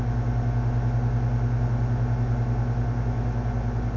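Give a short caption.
Steady low hum with a faint hiss underneath, unchanging throughout.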